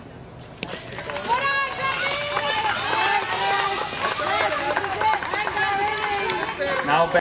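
A single sharp crack of a softball bat hitting the ball about half a second in, followed by many high young girls' voices shouting and cheering over one another.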